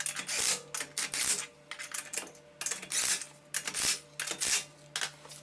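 Cordless impact wrench hammering lug nuts onto a wheel in repeated short bursts of rapid clattering, over a faint steady motor hum; it cuts off suddenly near the end.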